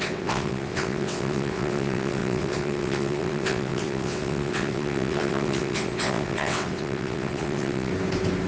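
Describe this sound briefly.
A steady machine hum throughout.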